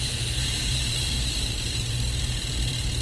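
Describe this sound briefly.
Steady room tone in an empty garage: an even hiss over a low hum.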